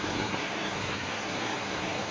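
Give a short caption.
Whitewater rapids of a mountain river pouring over boulders: a steady, even rush of water. A few sharp knocks stand out over it.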